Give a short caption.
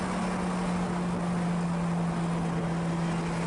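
1984 Audi 4000 race car's engine running hard under load, heard from inside its stripped cabin.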